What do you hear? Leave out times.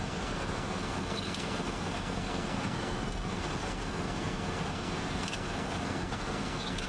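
Steady engine drone and road noise inside a moving vehicle's cabin, cruising at a constant speed.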